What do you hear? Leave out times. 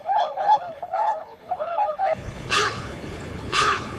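Waterfowl calling.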